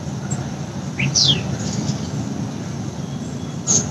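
A bird's short falling chirp about a second in, and a brief high chirp near the end, over a faint steady background hum.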